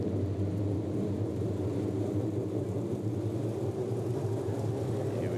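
A pack of TQ midget race cars running together at pace speed, their engines making a steady, even drone.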